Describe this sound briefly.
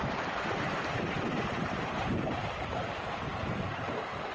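Steady wind noise on the microphone over water rushing and lapping along a boat's hull under sail.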